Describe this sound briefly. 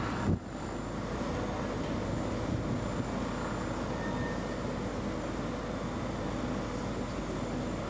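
Steady drone of a ro-ro passenger ferry's engines and machinery heard from its open deck, with a few steady hums over a dense rumble.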